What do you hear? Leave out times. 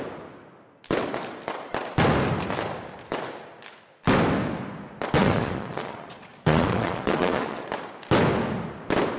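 Mascletà firecrackers (masclets) going off in a dense, rapid barrage of loud bangs that run together.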